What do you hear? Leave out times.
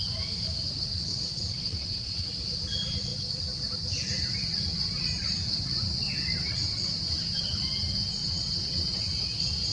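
Steady high-pitched insect drone outdoors, with a constant low rumble beneath and scattered short chirps and calls.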